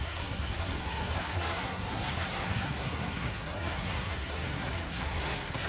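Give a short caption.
Fully loaded coal hopper cars rolling past at close range: steel wheels on the rails make a steady, continuous clatter.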